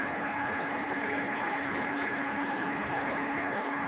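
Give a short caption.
Truck brake drum lathe running with its automatic power feed engaged: a steady machine hum with a steady whine over it.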